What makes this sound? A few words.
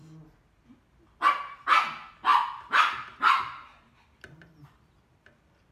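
dog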